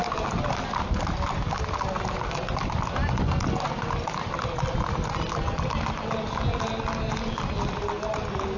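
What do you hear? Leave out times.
Hooves of purebred Arabian racehorses clip-clopping at a walk on a paved path, a steady run of sharp strikes, with the murmur of crowd voices behind.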